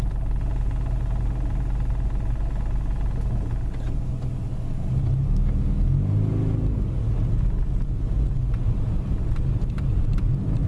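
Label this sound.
car engine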